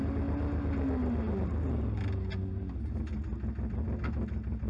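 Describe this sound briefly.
Demolition derby car's engine heard from inside the stripped cabin, running and revving up and down again and again. Several sharp bangs of impacts come through.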